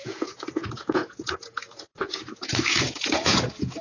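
Plastic wrapping on a trading-card box and pack being torn off and crumpled by hand: a run of irregular crackles that gets louder and busier a little under three seconds in.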